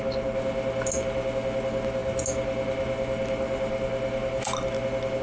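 A few faint computer mouse clicks over near-silent room tone with a faint steady hum; the most distinct click comes about four and a half seconds in.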